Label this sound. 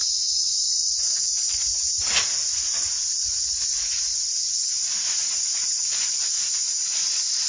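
insects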